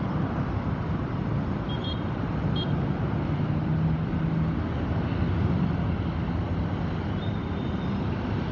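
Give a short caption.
Steady distant rumble of an Airbus A320's CFM56 turbofan engines as the airliner flies away after passing overhead, level barely changing.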